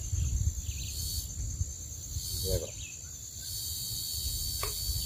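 Insects calling in a steady, high-pitched drone of two thin tones over a faint low rumble.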